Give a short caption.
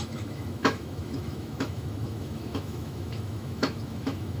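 Metal clinks and clanks of steel pipe fittings and hand tools being handled at a bench vise.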